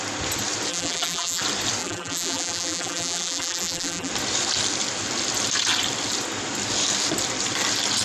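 Hand kneading raw spiced minced beef mixed with cooking oil in a bowl: irregular wet squelching and squishing, a little louder about one and a half seconds in and again around six seconds.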